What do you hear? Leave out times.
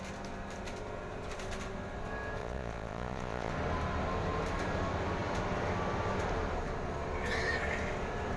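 Inside a Mercedes-Benz OC500LE city bus under way.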